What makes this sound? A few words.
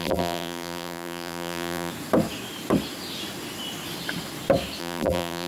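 wood chopping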